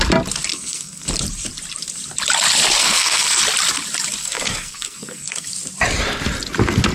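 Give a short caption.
Knocks, clicks and rattles of fishing gear being handled on a plastic fishing kayak.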